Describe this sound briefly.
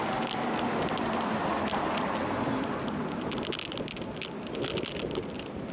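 Wheels rolling over a paved sidewalk.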